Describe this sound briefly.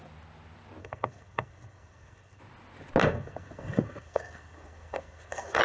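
Scattered clicks and knocks of a screwdriver working the rusty slotted screw out of the handle knob of an antique hand-crank valve lapper, with the metal tool and knob being handled on the workbench.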